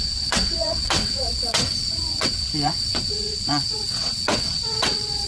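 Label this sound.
hammer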